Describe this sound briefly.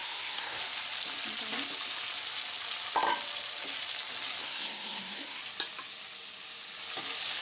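Chicken pieces frying in hot oil in a metal kadai, a loud steady sizzle as they are stirred with a metal slotted spoon, with a few sharp knocks of the spoon on the pan.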